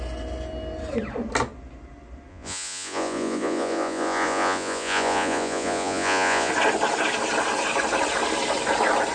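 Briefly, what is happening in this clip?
CNC plasma cutting table at work. First its drive motors whine up, hold and wind down as the torch moves into position.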